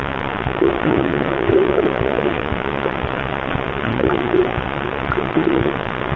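Pool water heard through an underwater camera: a steady hiss with a few short low sounds and faint ticks.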